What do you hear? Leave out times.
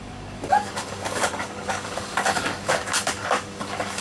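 Scissors cutting and scraping the packing tape on a cardboard box: scattered scratches, clicks and small rips of tape and cardboard.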